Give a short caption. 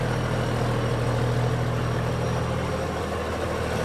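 Diesel excavator engine running steadily, its note shifting a little at times as the machine works.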